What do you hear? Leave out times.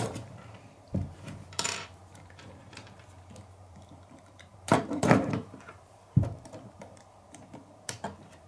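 K'nex plastic rods and connectors clicking and snapping together by hand, with irregular light clicks and knocks as the pieces are handled.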